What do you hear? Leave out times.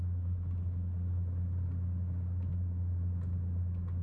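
A loud, steady low hum, with scattered light key clicks from typing on a computer keyboard.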